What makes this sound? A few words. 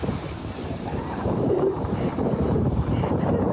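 wind and surf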